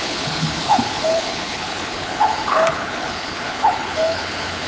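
A faint bird call of two notes, a short higher note then a slightly lower one, given three times about a second and a half apart over quiet background hiss.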